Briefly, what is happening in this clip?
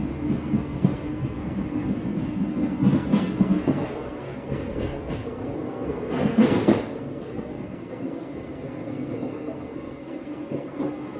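Passenger train carriage running on the rails: a steady rumble and hum of wheels on track.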